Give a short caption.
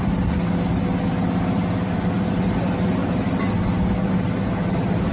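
CNC pipe and sheet cutting machine running.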